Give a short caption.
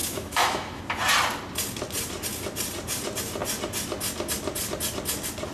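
Motorcycle front fork leg being rinsed in a metal drip pan of cleaning fluid.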